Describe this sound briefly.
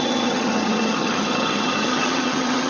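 Steady machine hum over a constant hiss.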